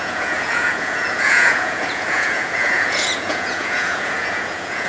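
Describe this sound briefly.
Crows cawing again and again, with brief high chirps from smaller birds in between.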